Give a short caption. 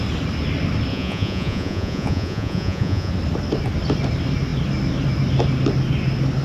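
Natural outdoor ambience: a steady high insect drone with scattered light ticks over a low rumble.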